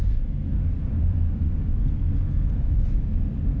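Steady low rumble of engine and road noise heard inside the cab of a vehicle driving along a paved road.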